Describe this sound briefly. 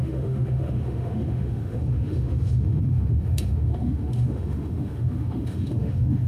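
Wuling Almaz turbo SUV driving along, a steady low engine and road rumble heard from inside the car.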